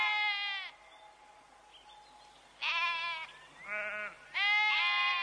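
Sheep bleating: four separate bleats. Three are long and high-pitched, and a shorter, deeper one comes about three and a half seconds in.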